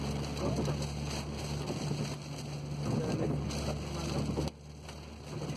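Inside a car driving through a heavy storm: the engine and road noise make a steady low hum, with rain hitting the windscreen and wind. The hum drops in level about two-thirds of the way through.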